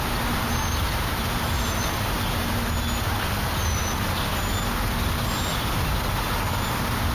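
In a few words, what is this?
outdoor ambience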